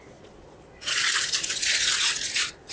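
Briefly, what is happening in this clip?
Foil booster-pack wrappers crinkling and rustling as trading cards are pulled out of cut-open packs.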